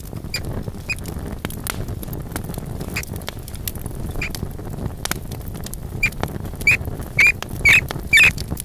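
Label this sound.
mouse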